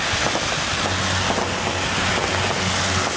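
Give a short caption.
Fireworks display crackling and popping steadily: a continuous hiss of sparks with many small pops and no single big bang.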